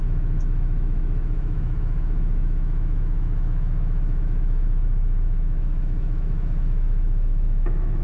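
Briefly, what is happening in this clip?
Heavy-duty rotator tow truck's diesel engine running, heard from inside its cab as a steady low rumble.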